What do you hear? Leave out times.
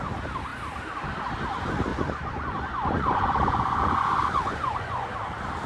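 Ambulance siren on a code 3 run.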